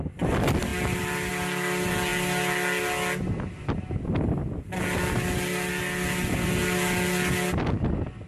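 Ship's horn of the SS Badger car ferry sounding two long, steady blasts of about three seconds each, a second and a half apart. Wind buffets the microphone between the blasts.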